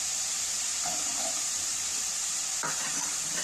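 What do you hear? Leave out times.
Chopped onion and green chillies sizzling in hot oil in a non-stick kadhai.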